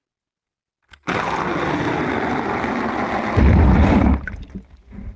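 Water pouring into a bucket straight onto a camera lying in its bottom: a steady rush starting about half a second in, then a louder, deeper splash as the water closes over the lens, dying away into small sloshes and drips.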